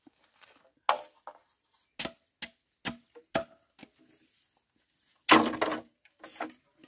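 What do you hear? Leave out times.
Machete chopping green bamboo poles.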